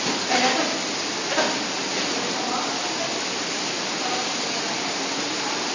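A loud, steady hiss, with faint murmuring voices under it and a few soft knocks, about a half and one and a half seconds in and again near the end.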